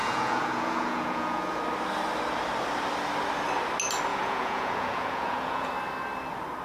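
A steady rushing background noise with faint tones in it. About four seconds in comes a single sharp clink of a spoon against a ceramic ramekin.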